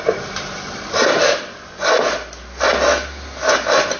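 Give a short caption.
Scattered clinks and scrapes of abalone shells against a stainless steel bowl as the abalone are cleaned.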